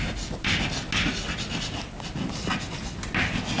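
Chalk writing on a blackboard: faint scratching with a few sharper taps in the first second and another near the end.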